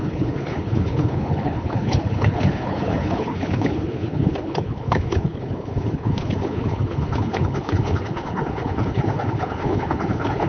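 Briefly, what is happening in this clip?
Miniature steam train on the move, heard from the carriage behind the locomotive: a steady running rumble and clatter of wheels on track, with sharp clicks scattered through.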